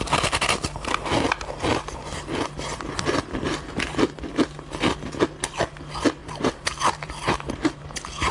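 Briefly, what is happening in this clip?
Biting and chewing a slab of packed shaved ice, with dense, irregular crunching throughout.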